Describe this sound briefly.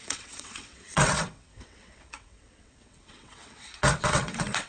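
Handling noise from the Hart 20V pressurized cleaner and its hose being moved around a stainless steel kitchen sink.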